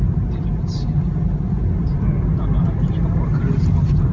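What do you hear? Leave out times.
Steady low rumble of engine and road noise inside the cabin of a Mazda Demio XD, its 1.5-litre four-cylinder turbodiesel pulling the car along at town speed.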